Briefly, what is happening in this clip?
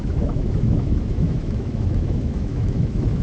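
Thunderstorm ambience.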